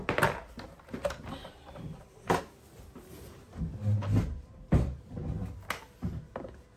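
Sharp knocks and clatters of a bamboo kids' plate and a plastic high-chair tray set down on a stone countertop. About three and a half seconds in there is a low muffled rustle of a knit sleeve brushing over the phone.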